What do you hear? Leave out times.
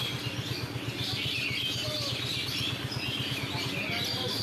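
Birds chirping over a low rhythmic rumble.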